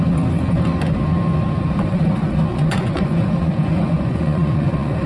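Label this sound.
mechanical hum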